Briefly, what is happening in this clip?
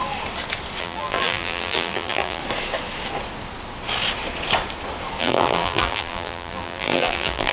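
Hook knife cutting out the bowl of a green-wood spoon: a run of short, irregular slicing and scraping cuts, with a few sharper clicks.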